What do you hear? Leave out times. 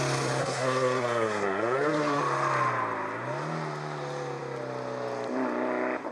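Mitsubishi Lancer Evo 8's turbocharged four-cylinder engine accelerating hard uphill in a hill-climb run, the revs climbing and breaking at several gear changes.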